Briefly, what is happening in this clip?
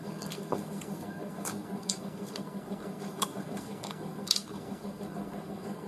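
Eating by hand: wet chewing and fingers working rice on metal plates, with occasional sharp clicks of hands or bones against the plates, over a steady low hum.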